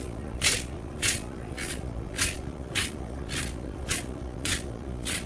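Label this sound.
pepper grinder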